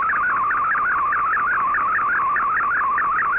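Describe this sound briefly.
Shortwave digital-mode picture signal, fldigi's MFSK image transmission from Shortwave Radiogram, received on an Icom IC-R8600 in AM. It is a steady, rapid, rhythmic chirping warble confined to a narrow mid-pitch band, and it is the colour picture being sent line by line, with each pixel's brightness carried as the pitch of the tone.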